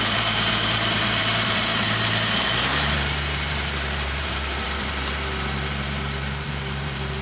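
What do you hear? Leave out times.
Zmaj 142 combine harvester's diesel engine idling as it warms up after a cold start.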